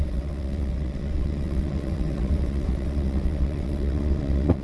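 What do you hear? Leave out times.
Cabin noise of a Boeing 737-700 taxiing: a steady low rumble from the CFM56 engines at taxi power and the rolling landing gear.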